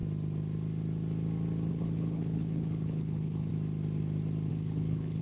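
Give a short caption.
Mustang mini skid steer's engine running steadily under load while pushing snow with a tractor-tire pusher.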